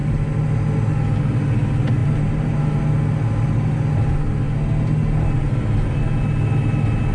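Caterpillar 973C track loader's six-cylinder diesel engine running steadily, heard from the operator's cab.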